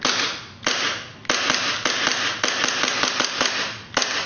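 Elite Force Glock 19 gas-blowback airsoft pistol firing, each shot a sharp pop with the slide clacking back. Two single shots, then a quick string of about ten shots at roughly five a second, then one or two more near the end.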